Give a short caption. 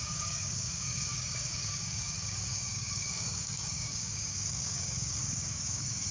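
Steady outdoor background: a continuous high-pitched hiss over a low rumble.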